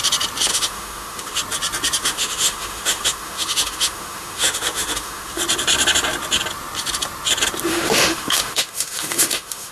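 Brush-tip marker drawing on watercolour paper: a run of short, faint scratching strokes as a star is sketched. A small knock about seven and a half seconds in.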